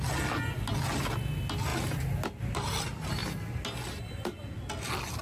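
Metal spatula stirring and scraping food on a hot tawa, with sizzling and several sharp clanks of metal striking the griddle.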